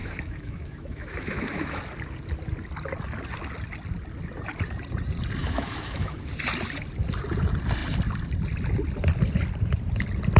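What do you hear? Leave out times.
Wind on the microphone over choppy river water.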